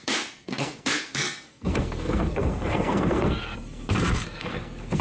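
A quick run of sharp knocks and clicks, about two or three a second, from a hard plastic Pelican-style case being shut and handled. About two seconds in, this gives way to a steady low vehicle rumble.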